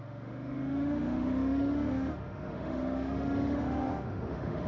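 Royal Enfield Super Meteor 650's parallel-twin engine accelerating through the gears: the pitch rises, drops at an upshift a little over two seconds in, rises again and drops at a second upshift about four seconds in. Wind rushes over the microphone throughout.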